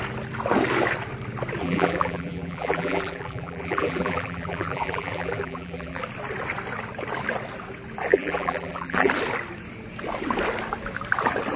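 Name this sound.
water splashing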